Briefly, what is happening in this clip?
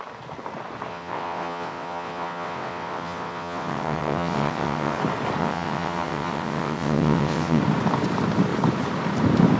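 Car tyres running over a rough dirt and gravel road, with scattered small clicks and a rumble that grows steadily louder.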